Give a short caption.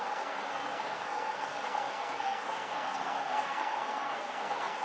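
Handheld gas torch burning with a steady hiss and a held tone as its flame is swept over wet epoxy to pop the air bubbles.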